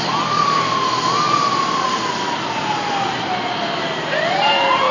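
Fire truck sirens wailing. One winds up quickly about a quarter second in and then slowly falls in pitch, rising briefly again just after a second. Another wail climbs near the end, with a higher siren tone above it.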